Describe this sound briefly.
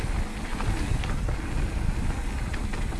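Wind buffeting the microphone over the steady low rumble and small rattles of a mountain bike rolling down a rough dirt trail.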